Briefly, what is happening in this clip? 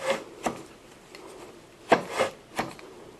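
Weaving on a wooden band loom: a knife-shaped beater taps the weft into place.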